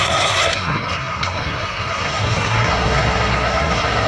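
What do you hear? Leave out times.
Mobile crane diesel engines running steadily under load as they hoist a boat out of the water, with a steady whine over the engine and a few sharp clicks.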